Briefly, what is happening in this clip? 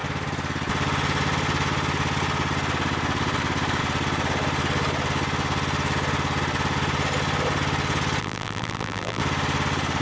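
The gasoline engine of a Woodland Mills HM130MAX portable sawmill running steadily.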